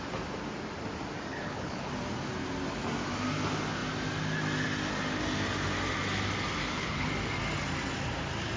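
Road traffic at a street crossing, with a motor vehicle's engine passing close by. It builds from about three and a half seconds in, holds, and fades just before the end.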